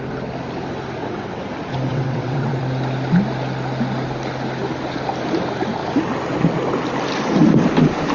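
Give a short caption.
Fast river current rippling and splashing around an inflatable boat as it runs through broken water, with sharp splashes against the hull.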